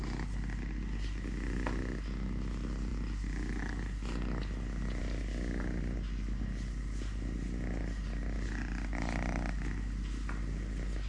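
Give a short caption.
Kitten purring steadily, close to the microphone.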